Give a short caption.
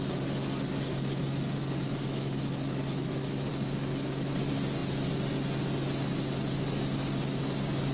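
Aircraft engine and airflow noise heard inside the cabin in flight: a steady low hum that holds one pitch under a constant hiss.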